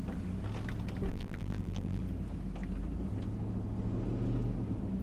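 SUV engine droning inside the cabin while driving off-road, with scattered knocks and rattles from the bumps. The engine note grows stronger about three seconds in as the vehicle noses up a climb.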